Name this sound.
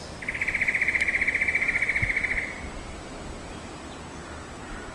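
animal call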